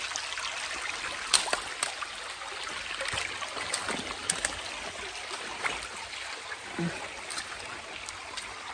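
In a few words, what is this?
creek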